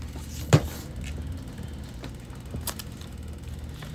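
Hardcover books being handled: one sharp thump about three-quarters of a second in, then a few faint clicks and rustles as a book's cover is opened.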